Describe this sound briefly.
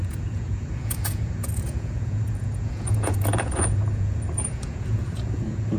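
Small stainless steel screws and washers clinking together as they are handled and paired up.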